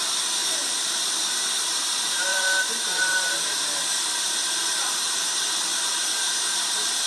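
Steady hiss of compressed air rushing through a hyperbaric recompression chamber's valves and pipework, as the operator works the chamber's gas controls.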